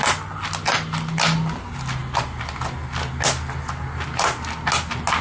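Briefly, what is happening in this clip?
Green slime with small beads mixed in, handled and pressed for ASMR, giving irregular sharp pops, clicks and crackles.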